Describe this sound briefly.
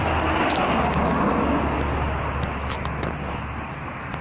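A car driving past on the street.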